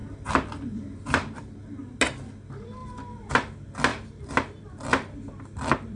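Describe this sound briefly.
Kitchen knife slicing red onions on a plastic cutting board.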